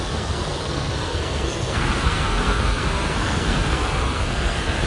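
Steady rushing of water pouring over a river weir, with wind rumbling on the microphone. The sound steps up, louder and fuller, about two seconds in.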